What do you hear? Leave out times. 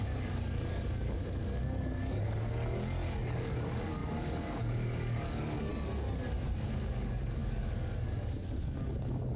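LS6 V8 in a Porsche 914 being driven hard through an autocross course, heard from inside the cabin, its revs rising and falling over and over through the turns.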